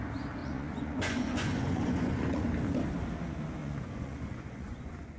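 Low, steady rumble of road traffic that swells as a vehicle passes about one and a half to two and a half seconds in, with two short knocks near the middle.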